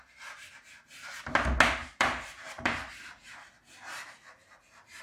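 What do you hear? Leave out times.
Handwriting: a run of short scratching and rubbing strokes of a pen or chalk on a writing surface.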